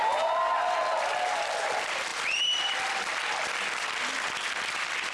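Studio audience applause, with a short high rising note about two and a half seconds in.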